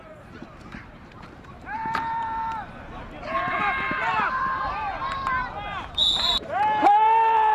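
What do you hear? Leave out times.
Spectators and players shouting and cheering, many voices overlapping.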